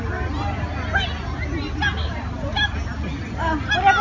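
Voices calling out and talking across an open field, short rising and falling shouts over background chatter, with a steady low rumble underneath.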